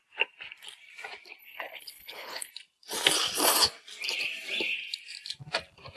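A person eating with chopsticks: soft chewing and small mouth clicks, with louder sucking, slurping noises about two and a half to four and a half seconds in as food is drawn off the chopsticks.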